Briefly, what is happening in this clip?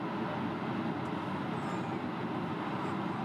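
Steady cabin noise inside an Airbus A220-100 jetliner at cruise: an even rush of airflow over the fuselage blended with the hum of its Pratt & Whitney geared turbofan engines, unchanging throughout.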